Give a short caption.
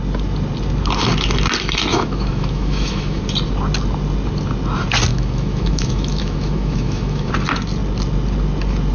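Crab shells cracking and being pulled apart by hand, with crunching and chewing as the crab is eaten: scattered sharp cracks.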